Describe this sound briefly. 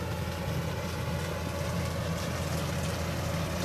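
Kubota DC105X combine harvester running as it cuts rice, its engine and threshing machinery making a steady low drone. The drone grows steadily louder as the machine comes up close.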